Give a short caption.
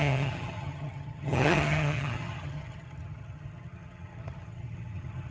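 Triumph Rocket 3 motorcycle's three-cylinder engine at idle, revved in about six quick throttle blips that each rise and drop back to idle.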